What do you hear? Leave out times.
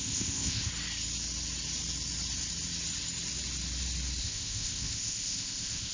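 Compressed air hissing steadily from a brass-tipped air blow gun aimed at the painted emblem of a motorcycle engine cover, blowing the untidy paint and dried soap mask off the raised Yamaha lettering.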